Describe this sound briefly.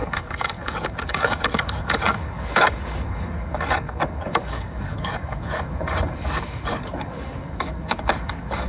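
A metal combination wrench scraping and clicking against the screws of a brushcutter's plastic guard as they are undone.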